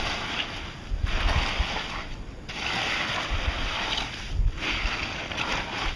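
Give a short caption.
Steel hand trowel working wet concrete on the ground.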